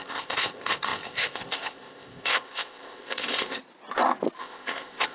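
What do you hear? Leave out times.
Small steel parts and hand tools handled on a wooden workbench: irregular clinks, taps and scrapes of bolts, nuts and brackets being fitted and set down.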